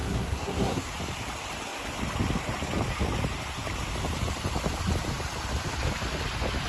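Water from a landscape rock waterfall splashing steadily over boulders into a pool, with wind buffeting the microphone in irregular low gusts.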